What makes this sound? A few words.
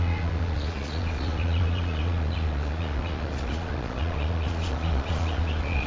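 bird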